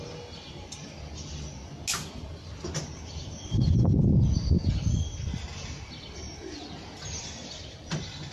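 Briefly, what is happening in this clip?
Birds chirping in the background.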